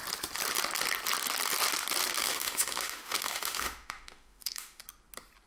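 Crinkling of a candy bag and wrappers being rummaged through by hand for about four seconds, then a few light clicks and rustles.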